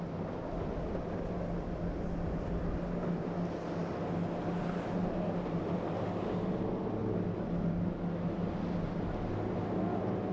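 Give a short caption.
Outboard motor of a center-console boat running through rough surf: a steady low drone with a higher tone that wavers in pitch as the throttle changes, over the wash of breaking waves and wind on the microphone.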